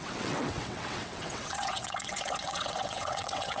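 A man urinating into a toilet: a stream of liquid splashing into the bowl's water, settling into a steady pour about halfway through.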